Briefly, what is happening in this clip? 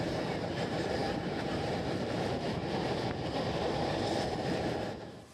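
Passenger train heard from on board while moving: a loud, steady rumble and rattle of the wheels on the track.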